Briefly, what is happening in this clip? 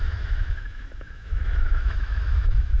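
Wind rushing over a GoPro's microphone and skis running on packed snow during a fast ski descent.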